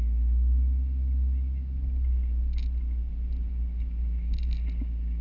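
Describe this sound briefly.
Mercedes-Benz G320 engine running at low speed during slow rock crawling, with a deep rumble that swells and eases several times. Occasional short clicks and knocks sound over it.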